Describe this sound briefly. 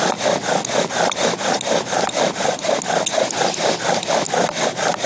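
Bow drill in fast use.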